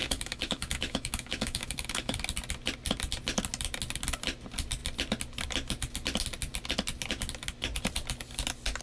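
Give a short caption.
Fast, continuous typing on a Royal Kludge M75 gasket-mount keyboard with stock, unlubed RK Red linear switches in a polycarbonate plate and doubleshot Cherry-profile keycaps: a dense stream of keystroke clacks. The switches are quite pingy, though the ping is held back somewhat, which the owner puts down to the PC plate, leaving the sound a little muted.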